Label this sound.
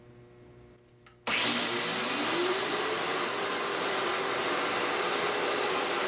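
domino joiner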